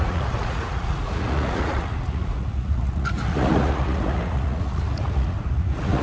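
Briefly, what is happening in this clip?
Small waves washing onto a pebble shore.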